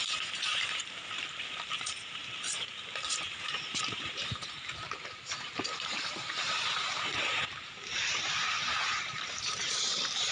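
Knife digging and scraping in dry soil and leaf litter, with scattered small clicks and rustles over a steady high hiss.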